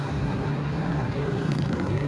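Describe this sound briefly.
Motorcycle engine running steadily while riding along a road, with wind and road noise and passing traffic.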